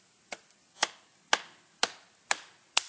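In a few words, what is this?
axe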